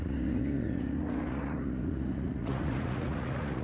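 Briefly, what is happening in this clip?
Aprilia SXV supermoto's V-twin engine at race pace on track, heard onboard: the revs climb again and again and fall sharply several times as the bike accelerates and brakes for corners.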